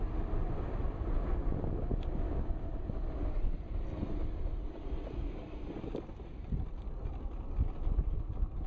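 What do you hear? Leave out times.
Steady wind noise buffeting the microphone of a camera carried in a shirt pocket on a moving electric bike.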